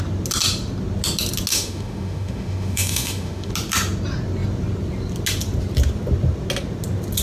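Close-up eating sounds: sharp crackling clicks as snow crab meat is bitten and chewed and the crab leg shell is pulled apart, in clusters early on that thin to single clicks, over a faint low hum.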